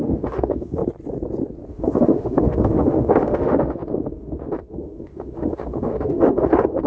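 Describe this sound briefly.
Wind buffeting the microphone in uneven gusts, a rumbling noise that swells and fades, with scattered short knocks and crackles through it.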